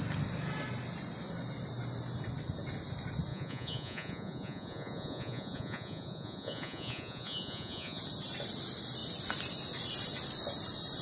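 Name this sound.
insects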